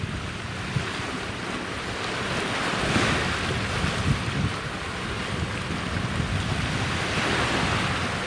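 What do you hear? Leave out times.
Sea waves washing ashore.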